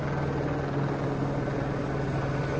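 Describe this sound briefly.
Helicopter flying low overhead, its rotor and engine running loud and steady.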